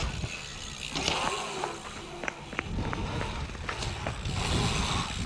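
Wind rushing over the microphone of a camera moving along a pumptrack, with the rumble of mountain-bike tyres rolling on asphalt and scattered clicks and knocks from the bikes.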